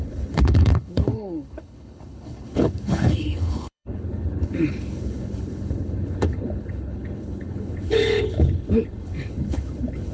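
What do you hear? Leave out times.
Steady low rumble of a car driving slowly, heard from inside the cabin.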